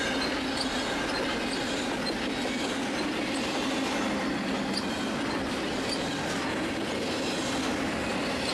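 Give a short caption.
Double-stack container well cars rolling past at speed: a steady, loud rumble and clatter of steel wheels on rail.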